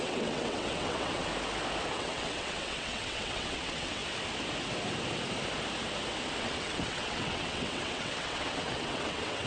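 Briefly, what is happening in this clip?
High-pressure water spray washing a semi truck, a loud steady hiss.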